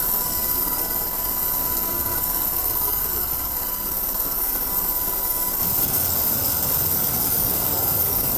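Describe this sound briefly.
Steady aircraft engine and airflow noise heard from on board.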